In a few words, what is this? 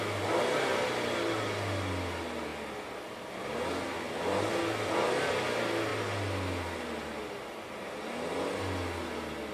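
car engine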